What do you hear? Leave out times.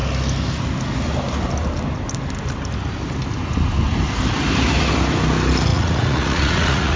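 Road traffic: a steady low rumble.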